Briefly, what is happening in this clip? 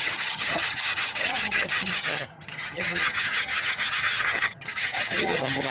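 A green abrasive sheet rubbed rapidly back and forth by hand over a metal cylinder head gasket on a four-cylinder diesel engine block.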